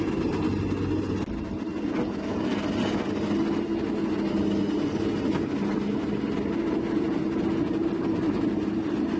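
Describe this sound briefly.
Komatsu hydraulic excavator's diesel engine idling steadily.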